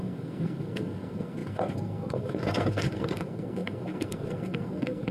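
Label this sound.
plastic casing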